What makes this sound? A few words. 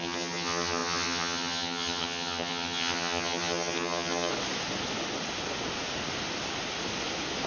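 ocean surf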